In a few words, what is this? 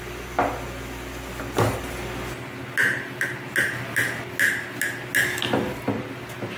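pouring liquid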